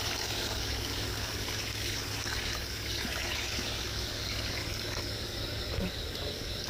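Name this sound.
pouring water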